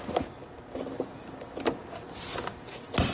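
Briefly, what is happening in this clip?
Handling noise from a heavy power cord and its plug: scattered clicks and knocks, with one sharp click.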